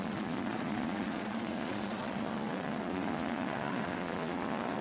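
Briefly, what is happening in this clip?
IMCA Hobby Stock race cars running at speed around a dirt oval, several engines blending into one steady, loud racing sound with no break.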